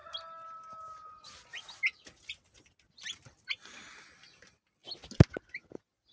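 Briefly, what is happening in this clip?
Young Light Brahma chickens peeping and chirping.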